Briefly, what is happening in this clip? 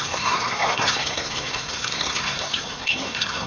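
Steady trickle of running water, with a few sharp clinks of a spoon and chopsticks against bowls and a metal pot.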